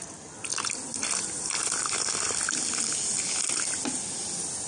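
Coca-Cola pouring from a plastic bottle into a plastic box and fizzing up, the foaming carbonated cola hissing and crackling. A sharp click about four seconds in.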